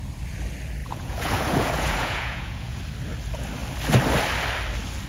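Small waves breaking and washing over a pebble beach: a soft surge about one and a half seconds in and a sharper break about four seconds in. A low wind rumble on the microphone runs underneath.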